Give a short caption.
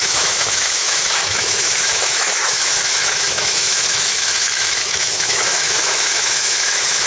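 Steady, loud rushing hiss of wind buffeting the camera's microphone, mixed with the scrape of sliding over packed snow, while descending a ski slope at speed.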